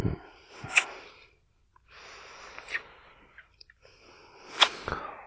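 A man breathing out and sighing close to the microphone, three breaths in a row, each with a sharp click; the loudest click comes near the end.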